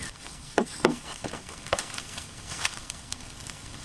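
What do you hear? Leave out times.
Large knife cutting up an eagle ray, chopping through flesh and cartilage: a series of irregular sharp cracks and chops.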